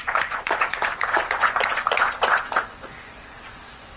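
Brief scattered applause from a small audience, a dense patter of irregular claps that thins and dies out about three seconds in, leaving faint room tone.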